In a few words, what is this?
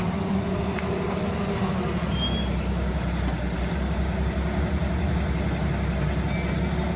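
tractor engine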